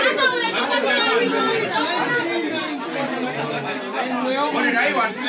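Several people talking over one another at once, a crowd's overlapping voices.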